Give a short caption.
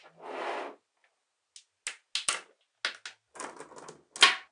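Small magnetic balls clicking and clacking together in quick clusters of sharp snaps as rows and sheets of them are pressed and laid against each other.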